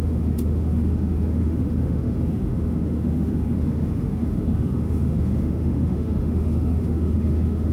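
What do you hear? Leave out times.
Steady, loud rumble of an airliner's jet engines and airflow, heard inside the cabin during the climb after takeoff, with a faint steady whine above it.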